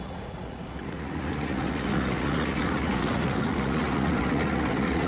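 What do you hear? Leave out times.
P-38 Lightning's twin Allison V-12 piston engines and propellers droning steadily in flight.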